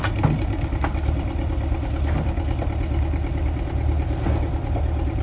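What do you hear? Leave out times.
Vintage Ruston Bucyrus 19-RB cable-operated excavator at work: its engine runs with a steady low hum, broken by occasional clanks and knocks from the machinery and bucket.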